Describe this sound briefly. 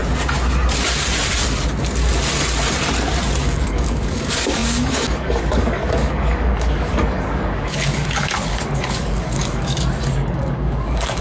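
Hands unpacking gift boxes: rustling tissue paper and cardboard packaging, with a few small knocks as boxes and items are handled and set down, over a steady low hum.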